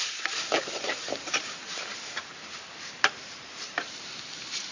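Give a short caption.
A ladle stirring and scraping sliced onions, green chillies and spice paste frying in a clay pot, over a steady sizzle.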